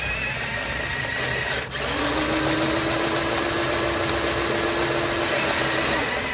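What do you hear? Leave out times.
Electric motors and gear drives of toy RC trucks whining under load in mud, in long bursts of throttle with short pauses between. Each burst rises in pitch as it starts and falls away as it stops.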